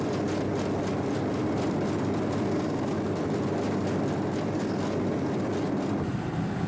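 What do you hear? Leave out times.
Diesel engines of road-building machines running steadily: a Vögele asphalt paver and a Hitachi road roller at work. The engine noise shifts in character several times.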